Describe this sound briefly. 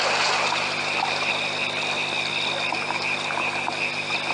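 Night chorus of frogs and insects at a waterhole.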